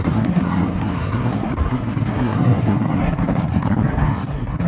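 F-16 fighter jet engine running at high power for takeoff, a steady deep rumble.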